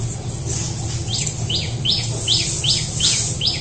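A small bird chirping in a quick series of short, high, falling notes, about two or three a second, starting about one and a half seconds in, over a steady low hum.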